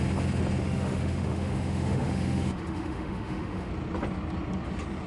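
Fishing boat's engine running at cruising speed, a loud steady low drone with rushing wind and water. About two and a half seconds in it drops to a quieter engine hum with a couple of light knocks.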